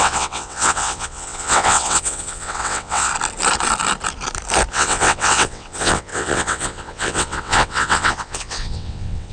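Flat pry bar scraping under asphalt 3-tab shingle tabs, working them loose from the sealant strip beneath, in a run of short, irregular scraping strokes.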